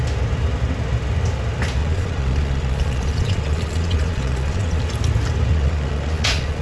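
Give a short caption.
Cooking sake poured from a plastic bottle into a frying pan of water with chicken and fried tofu, over a steady low hum. A few sharp clicks.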